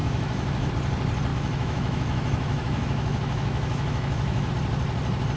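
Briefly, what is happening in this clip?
Heavy diesel engines of earth-moving machinery, an excavator and trucks, running steadily with a low, even drone.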